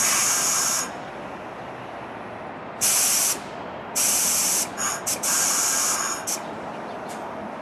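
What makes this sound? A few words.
air brake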